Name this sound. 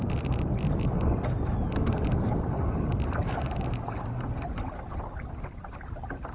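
fishing reel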